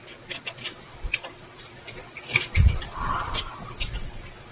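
Computer keyboard keys clicking softly at an uneven pace as a short phrase is typed, with a brief muffled thump about three seconds in.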